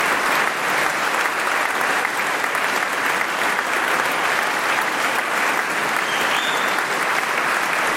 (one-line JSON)
{"title": "Musikwissenschaft, Karl-Schönherr-Straße, Innsbruck, Österreich - Blasmusikkapelle Mariahilf/St. Nikolaus im Canesianum Teil 4", "date": "2018-05-19 21:07:00", "description": "Canesianum Blasmusikkapelle Mariahilf/St. Nikolaus, vogelweide, waltherpark, st. Nikolaus, mariahilf, innsbruck, stadtpotentiale 2017, bird lab, mapping waltherpark realities, kulturverein vogelweide", "latitude": "47.27", "longitude": "11.40", "altitude": "577", "timezone": "Europe/Vienna"}